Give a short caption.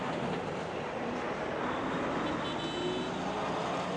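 A fire engine's air horn blasts.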